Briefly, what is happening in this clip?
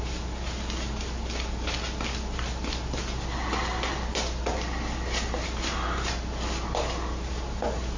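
Shaving brush working lather on a face.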